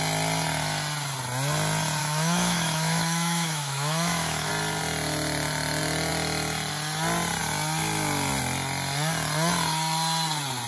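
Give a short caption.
Two-stroke chainsaw running at high revs while cutting through tree roots in a wet, muddy stream bed; its pitch sags again and again as the chain bogs into the roots and climbs back.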